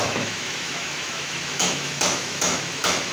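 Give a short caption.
Heavy chopping blows on a goat's head on a wooden chopping block, struck with a meat cleaver.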